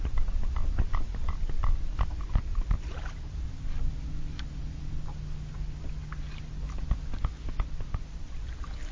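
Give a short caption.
Flats skiff being push-poled across calm water: water lapping and clicking against the hull, with many small knocks and a steady low rumble underneath.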